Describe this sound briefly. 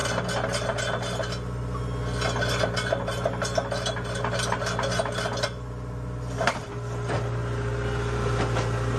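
Tracked hydraulic excavator's diesel engine running steadily.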